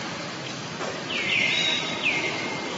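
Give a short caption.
A baby macaque squealing in distress.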